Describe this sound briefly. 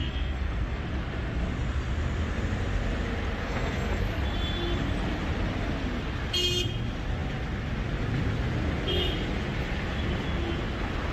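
City street traffic in heavy rain: a steady hiss of rain and passing cars, with car horns tooting repeatedly.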